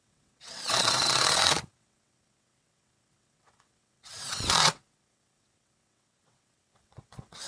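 Power drill running in three short bursts, driving screws into metal roofing; the first is the longest, about a second, and a few light knocks come just before the last.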